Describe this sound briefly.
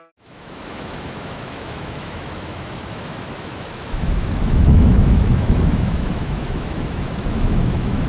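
Thunderstorm: rain falling steadily.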